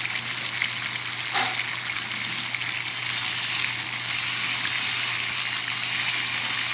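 Soupy sardine and bihon rice-noodle dish simmering in a wok, a steady bubbling sizzle.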